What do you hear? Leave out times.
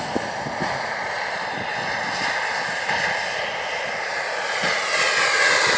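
Turbine-powered model helicopter with a JetCat PHT3 shaft turbine in flight: a steady high turbine whine mixed with rotor noise.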